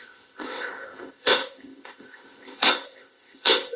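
Four sharp clicks, roughly a second apart, the last three loud: handling noise from a gunstock held in a clamped bending jig.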